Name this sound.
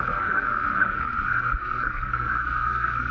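pond pump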